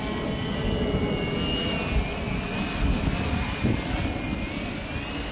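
Radio-controlled electric quadcopter's motors and propellers whining in flight, the pitch wavering up and down as the throttle changes.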